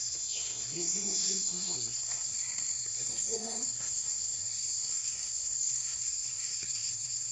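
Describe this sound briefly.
Steady high-pitched insect chorus droning in two pitches throughout.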